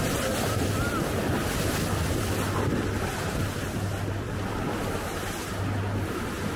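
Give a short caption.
Wind buffeting the microphone over water rushing and splashing along the hull of a moving boat, with a low steady hum underneath.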